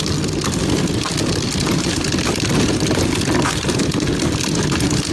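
Hard plastic wheels of a push-along toy ride-on car rolling over rough asphalt: a steady low rumble with a constant scatter of small clicks and rattles.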